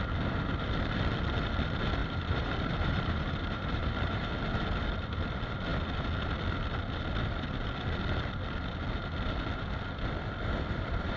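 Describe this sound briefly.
Honda CRF250 Rally's single-cylinder engine running at steady highway speed under heavy wind rush on the microphone.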